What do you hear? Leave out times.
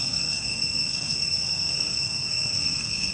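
Steady, high-pitched insect chorus droning without a break.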